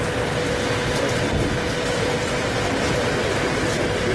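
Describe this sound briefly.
Steady street background noise, a low rumble with a faint steady hum.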